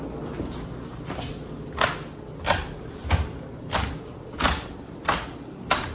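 Footsteps climbing a wooden staircase with carpeted treads: steady, evenly paced thuds, about three every two seconds, becoming much louder about one and a half seconds in.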